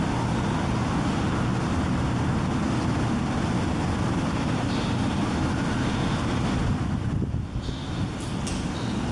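Steady low rumbling background noise with no distinct events. It dips briefly about seven and a half seconds in.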